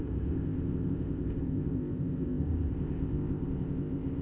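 Motorcycle engine, the CFMoto 450SR's parallel twin, running at steady revs while riding, under a haze of road and wind noise.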